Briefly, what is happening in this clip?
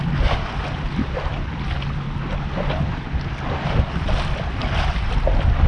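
Wind buffeting the microphone and water rushing past the hull of a sailboat under way.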